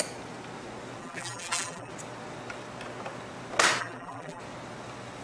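Plastic handling sounds as a white plastic protective cover is fitted onto a fiber switch's cable tray. There are a few small clicks near the start, then two short plastic scrapes, the louder one a little after three and a half seconds in.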